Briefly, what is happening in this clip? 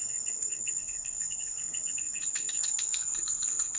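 Chorus of insects.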